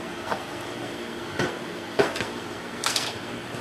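Gas stove burner running with a steady hiss, with a few faint knocks and clicks scattered through it.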